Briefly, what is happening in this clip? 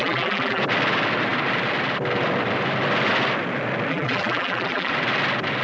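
Air-combat soundtrack: dense, continuous machine-gun fire mixed with aircraft engines.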